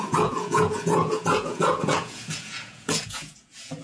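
Fabric scissors snipping through silk brocade and cotton lining: a quick run of cuts, about two or three a second, that thin out after about two seconds and stop near the end.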